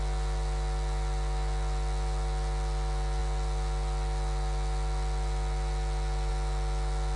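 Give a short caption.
Steady electrical mains hum, strongest at its low base tone, with a buzzy row of higher overtones. It holds unchanged throughout, and no speech comes through over it.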